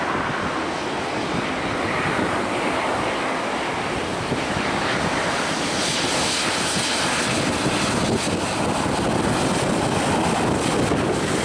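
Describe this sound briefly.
Airbus A350-900's Rolls-Royce Trent XWB turbofan engines running at low thrust as the jet taxis on the runway.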